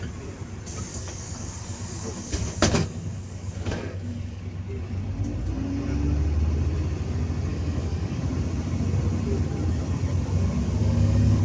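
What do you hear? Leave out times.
City bus at a stop.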